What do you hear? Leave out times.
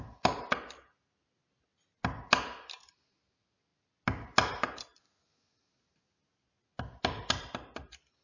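A wood chisel struck in quick series of knocks, chopping and splitting waste out of a joint recess in a softwood board.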